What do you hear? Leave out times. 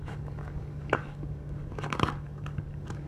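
Plastic spoon scraping and clicking in a foil cup of chocolate lava cake, with crinkling of the foil and close-up chewing.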